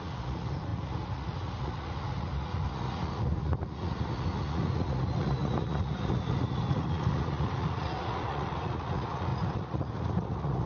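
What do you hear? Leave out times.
Heavy snowplow dump trucks with front plow blades driving past with their engines running: a steady low rumble.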